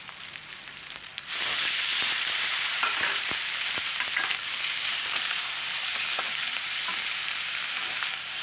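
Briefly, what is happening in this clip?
Sliced onion and garlic sizzling in oil in a wok, with a spatula scraping and clicking against the pan.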